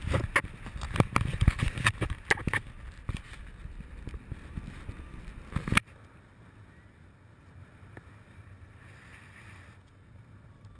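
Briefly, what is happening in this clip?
Wind buffeting an action camera's microphone in paragliding flight.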